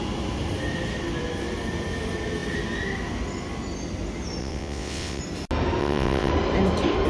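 London Underground Central line train running, with a steady rumble of wheels on rail and a motor whine rising in pitch as it gathers speed. About two-thirds of the way in the sound cuts abruptly to inside the carriage, where the same running noise and rising whine are louder.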